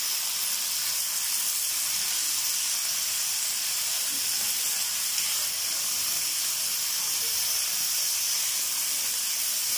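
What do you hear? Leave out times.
Boneless chicken strips sizzling steadily in hot oil in a wok as they fry.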